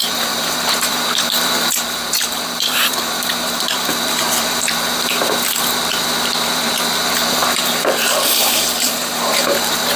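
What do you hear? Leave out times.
Close-miked crunching, crackling and chewing as crisp deep-fried chicharong bulaklak (pork mesentery) is torn apart by hand and bitten, with many small sharp crackles throughout. A faint steady hum runs underneath.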